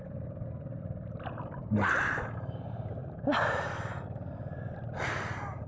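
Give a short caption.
A diver in the water breathing hard.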